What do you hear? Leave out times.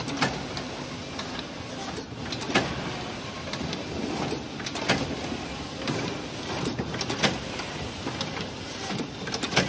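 Ultrasonic paper-banding machine on an apple packing line running in cycles.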